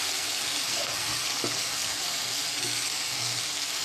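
Medu vada (urad dal batter fritters) deep-frying in hot oil in a pan, a steady even sizzle, with a few soft low knocks.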